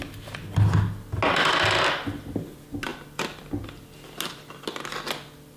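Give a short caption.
Clicks, knocks and light rubbing of a Tamron zoom lens being twisted off one Canon DSLR body and handled for mounting on another.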